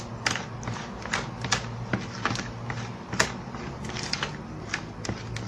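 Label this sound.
spatula stirring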